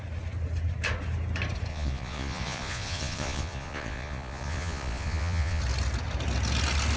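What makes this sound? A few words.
race car engine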